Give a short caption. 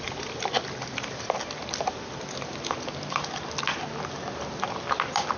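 American Pit Bull Terrier chewing raw meat on the bone: irregular wet chewing with sharp crunching cracks, a handful of them much louder than the rest.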